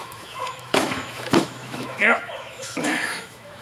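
Two sharp hits about half a second apart: a khopesh blade striking a plastic water-jug target.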